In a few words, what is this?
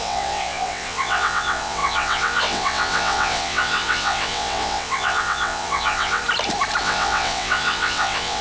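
bird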